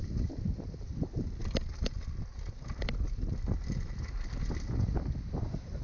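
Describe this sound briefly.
Heavy wind buffeting the microphone as a TSW Jump mountain bike rides down a rough dirt singletrack, with frequent short rattles and knocks from the bike going over bumps.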